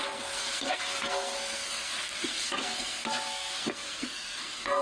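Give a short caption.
Pork, shallots and chilies sizzling steadily in a hot wok while a metal spatula stirs, scraping and clanking against the wok again and again, each strike ringing briefly.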